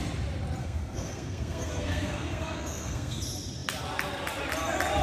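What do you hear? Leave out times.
Futsal ball being kicked and bouncing on a wooden sports-hall floor, a string of sharp knocks, with players' shouts and calls echoing around the hall.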